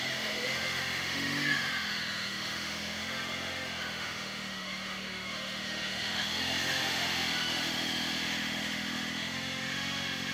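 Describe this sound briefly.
Motorcycle engine running steadily under load as it drags a wooden ladder leveller through flooded paddy mud.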